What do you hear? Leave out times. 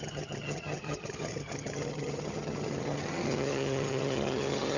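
Pro Mod drag race car engine.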